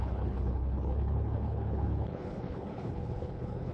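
Boat engine running under power, with a deep low drone that drops away about two seconds in, leaving a lighter steady engine sound.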